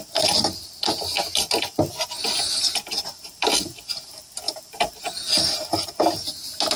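Scattered small clicks, taps and rubbing as wires are pushed into place with metal tweezers against a CED player's sheet-metal chassis, irregular and quiet.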